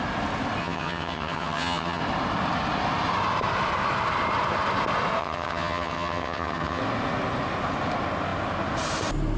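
Town traffic noise at night, a steady wash that swells and fades in the middle, with two short clicks. Near the end it gives way to the low steady hum of a car's idling engine heard from inside the cabin.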